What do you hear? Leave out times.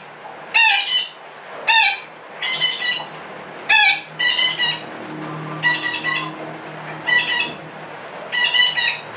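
A betet parakeet (Psittacula) giving a long 'ngekek' chattering run of loud, harsh squawks, coming in quick clusters of two to four calls with short pauses between.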